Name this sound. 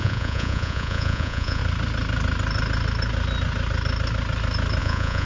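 vehicle engine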